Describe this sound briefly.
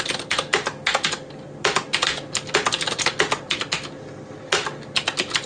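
Typing on a Qwerkywriter S typewriter-style mechanical keyboard with clicky Cherry MX switches: a fast, irregular run of key clicks in bursts, with a few short pauses.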